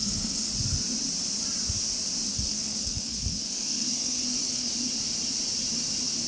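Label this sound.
cicada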